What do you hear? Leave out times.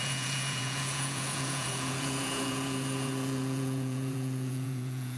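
Pilatus PC-6 Porter's engine and propeller building up for take-off.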